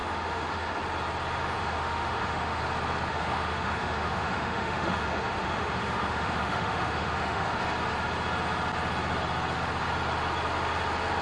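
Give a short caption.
Sawmill engines running steadily.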